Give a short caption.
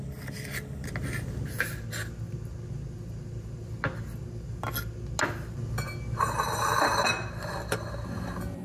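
Kitchen prep handling sounds: scattered light knocks and clinks of dishes and utensils being picked up and set down.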